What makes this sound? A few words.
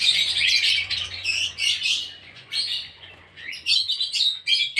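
budgerigar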